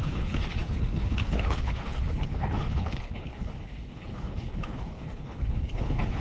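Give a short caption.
Wind buffeting a GoPro Hero 11 Mini's microphone at riding speed, mixed with the rolling tyres and clicking rattle of a Pivot Phoenix 29 downhill mountain bike on hardpacked dirt trail.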